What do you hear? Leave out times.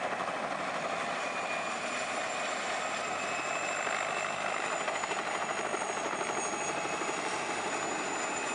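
Mil Mi-2 helicopter hovering, its rotor and twin turboshaft engines making a loud, steady din with a high whine that drifts slightly in pitch.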